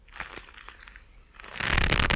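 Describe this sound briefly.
Leather gloves rubbing and creaking right beside binaural dummy-head microphones.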